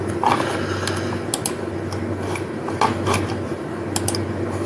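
A few faint, scattered clicks and taps, with one sharper tap a little over two and a half seconds in, over a low steady hum of room noise.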